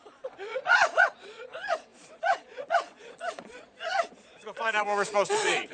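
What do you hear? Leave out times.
Several men laughing in repeated fits.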